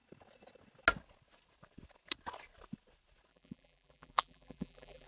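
Scattered sharp clicks and light knocks, a second or two apart, with a quick cluster of them near the end.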